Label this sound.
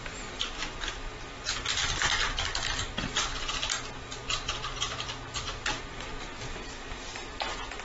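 computer keyboard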